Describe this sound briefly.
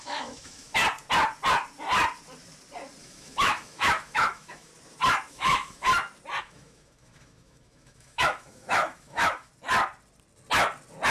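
Yorkshire terrier barking excitedly at a moving toy train.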